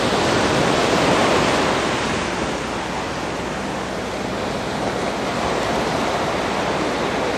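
Surf washing onto the beach: a steady rush of noise that swells, eases off and builds again.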